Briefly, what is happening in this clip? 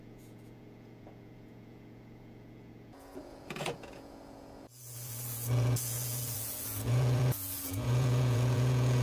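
Wooden plane parts handled on a workbench, with a few light knocks and clicks.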